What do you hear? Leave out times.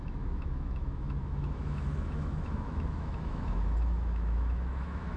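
A car driving along a road: a steady low rumble of engine and tyres with road noise, swelling louder now and then.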